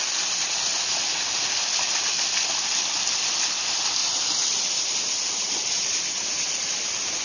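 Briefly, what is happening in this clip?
Small waterfall pouring down a stacked-stone wall and splashing onto the rocks below.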